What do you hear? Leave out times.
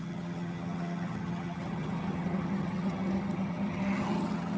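Acura RSX's four-cylinder engine heard from inside the cabin, its pitch climbing as the car accelerates.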